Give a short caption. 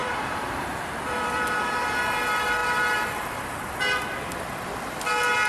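Street traffic running steadily.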